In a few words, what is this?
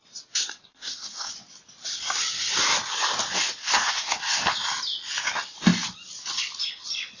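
paper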